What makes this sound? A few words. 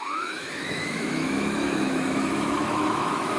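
vacuum cleaner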